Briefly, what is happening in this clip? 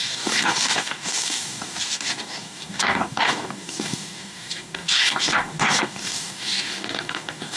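Paper sketchbook pages being turned and handled by hand.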